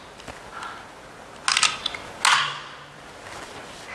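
Laptop keyboard keystrokes: a short cluster of taps about one and three-quarter seconds in, then one sharper clack half a second later that rings briefly in the room.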